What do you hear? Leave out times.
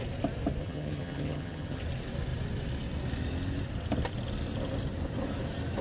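Steady low background rumble at a street-food stall, with a few light clicks and knocks as fried chips are handled and served onto paper plates.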